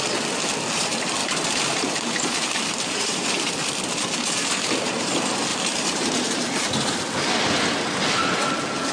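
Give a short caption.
Packaging machinery running: a steady mechanical hiss and clatter.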